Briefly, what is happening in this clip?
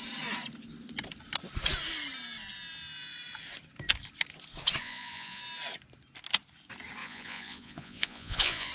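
Baitcasting reel whirring in short runs as the line is cast and reeled in, the pitch rising and falling with each run. Sharp knocks from handling the rod come in between.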